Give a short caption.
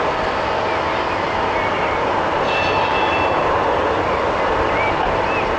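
Class 50 steam locomotive standing and simmering.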